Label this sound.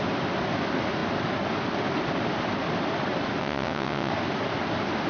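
river rapids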